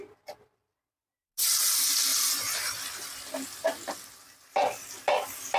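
Ground spice paste of shallot, garlic, ginger and candlenut hitting hot oil in a pan. The sizzle starts suddenly and loudly about a second in and slowly dies down. Before it come a few clicks of a spoon against the container, and after it a spatula scrapes and knocks the pan as the paste is stirred and sautéed.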